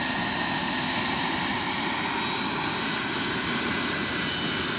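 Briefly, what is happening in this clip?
Aero L-39 Albatros jet trainer's single turbofan engine running at taxi power as the jet rolls close past, a loud steady rush with a high whine.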